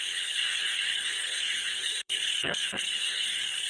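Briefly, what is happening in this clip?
Night chorus of frogs croaking in a wet paddy field: many short, rising-and-falling croaks over a steady high-pitched drone.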